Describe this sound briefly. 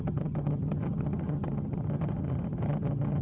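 Steady low roar inside the cabin of a Boeing 777-300ER in flight: its GE90-115B turbofans and the airflow past the fuselage, with a faint steady hum above the roar.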